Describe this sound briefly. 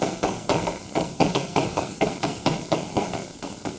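Chalk writing on a blackboard.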